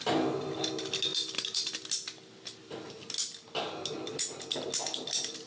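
Handheld ratcheting PVC cutters being squeezed through 3/4-inch liquid-tight flexible conduit, giving a series of sharp clicks about a second apart, with a low steady tone beneath much of it.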